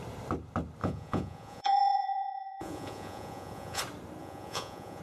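Knuckles knocking four times in quick succession on a front door, then a single bell ding that rings out for about a second and cuts off abruptly. A couple of sharp clicks follow near the end.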